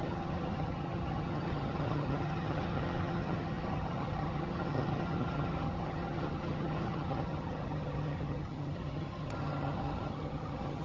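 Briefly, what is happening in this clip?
Snowmobile engine running steadily under way, its note wavering a little up and down.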